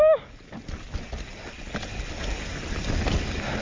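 Mountain bike rolling over a trail: steady tyre, wind and rattling noise with small knocks. Right at the start, one short, loud pitched yelp that rises slightly and then drops away.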